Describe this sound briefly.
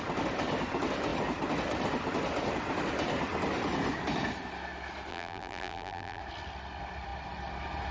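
Electric-hauled Garib Rath express passing at speed.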